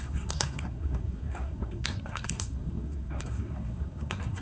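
Origami paper being folded and creased by hand on a tabletop: faint, irregular crinkles and light clicks.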